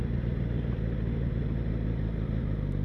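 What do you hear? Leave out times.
Suzuki GSX-S1000's inline-four engine running at a steady low pitch as the motorcycle is ridden.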